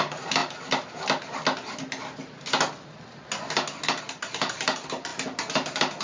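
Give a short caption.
Two metal spatulas chopping and scraping ice cream mix on the frozen steel plate of a rolled ice cream stand, making a string of sharp clacks.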